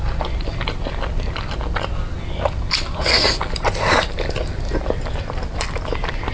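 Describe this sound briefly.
Close-miked eating of jajangmyeon, thick wheat noodles in black bean sauce: chewing with wet mouth clicks.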